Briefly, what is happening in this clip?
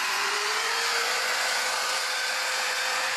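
Raven cordless stick vacuum's motor running with a steady whine over a rush of air.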